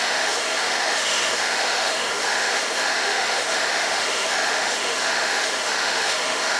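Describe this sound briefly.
Handheld electric eraser running with a steady small-motor buzz, its harder rubber tip touched to painted card to rub out dots of colour. The sound wavers slightly as the tip is pressed on and lifted.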